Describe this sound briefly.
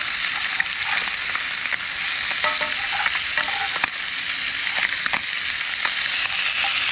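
White bass fillets frying, a steady sizzle with scattered small pops and crackles.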